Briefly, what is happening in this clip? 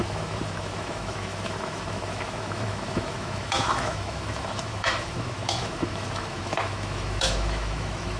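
Chicken and mushroom stew simmering in a wok, bubbling steadily.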